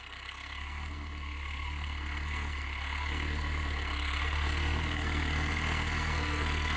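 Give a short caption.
LKT-81 forestry tractor's diesel engine running as the machine drives through the snow, fading in and getting steadily louder.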